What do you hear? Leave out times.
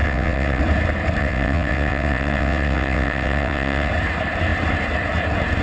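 Steady low wind rumble buffeting a GoPro camera's microphone as a bicycle coasts fast downhill.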